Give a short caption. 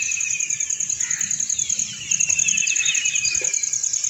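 Outdoor birdsong.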